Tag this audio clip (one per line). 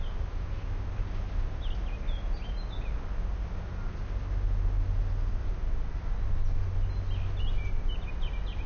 Field-recording
Nature
Birds